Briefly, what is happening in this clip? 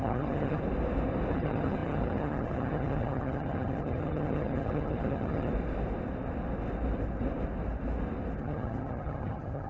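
Wind rush on the camera's microphone at road speed on a sport bike, mixed with engine and tyre noise.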